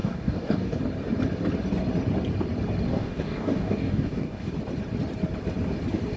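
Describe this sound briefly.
Nilgiri Mountain Railway metre-gauge passenger coaches running along the track, heard close from an open window: a steady rumble with constant clattering and rattling of the wheels and coach, over a steady hum.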